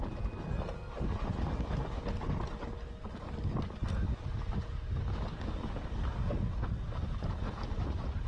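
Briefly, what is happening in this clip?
Mountain bike ridden fast down a dry, loose dirt trail: tyres rolling and skidding on the dirt, the chain and frame rattling with scattered small knocks, over steady wind rumble on the action-camera microphone.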